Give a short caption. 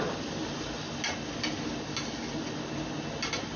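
Metal grilling utensils scraping and clicking against a barbecue grill grate while burgers are tended.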